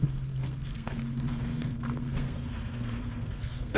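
A motor running with a steady low hum. A second, higher tone joins about a second in and holds.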